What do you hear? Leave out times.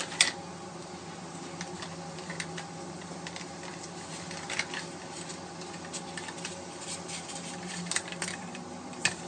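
Light clicks, taps and rustles of gloved hands handling plastic cups and craft tools on a table, over a steady low hum.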